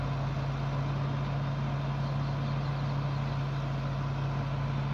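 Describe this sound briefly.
Tractor engine running steadily under load, driving a rice thresher that separates the grain and blows out the straw: one even, unchanging machine drone.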